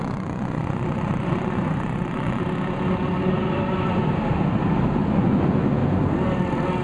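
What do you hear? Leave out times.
Several go-kart engines running at racing speed together, their engine notes overlapping into a steady drone.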